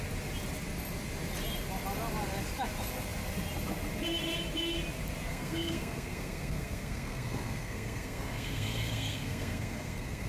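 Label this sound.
street traffic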